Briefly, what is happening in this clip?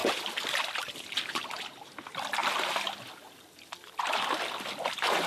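Rubber boots wading through a shallow creek, splashing and sloshing in several bursts of steps with short pauses between.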